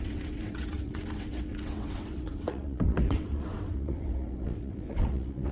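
Seasoning shaken from a shaker over a foil pan of cut potatoes: fine pattering ticks and a light crinkle of the foil. A dull thump comes about three seconds in as something is set down.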